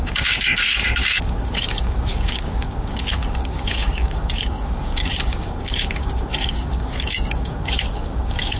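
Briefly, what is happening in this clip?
A metal hand tool striking over and over with a ringing clink.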